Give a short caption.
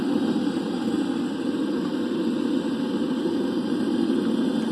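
Coleman two-burner propane camp stove burning steadily under a cast iron skillet, a continuous low rushing noise.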